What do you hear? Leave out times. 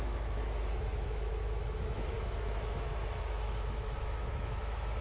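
A McCormick MTX150 tractor's 6.8-litre six-cylinder diesel engine running steadily while its McConnel hedge cutter works along a hedge, a constant machine drone with a steady tone throughout.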